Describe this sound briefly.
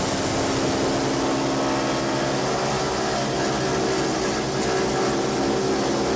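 The B-29 Superfortress's four Wright R-3350 radial piston engines and propellers running loudly, heard from inside the cockpit and nose.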